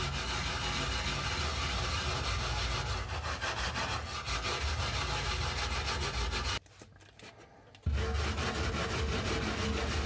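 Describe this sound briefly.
Stiff brush scrubbing degreaser over the textured undercoating of a car's underbody in quick back-and-forth strokes.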